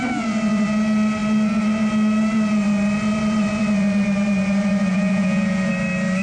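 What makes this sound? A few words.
quadcopter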